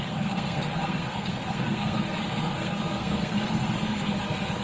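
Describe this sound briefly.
Lamb chops sizzling in a cast-iron grill pan, with a steady, even hum underneath. Metal tongs take the chops out of the pan.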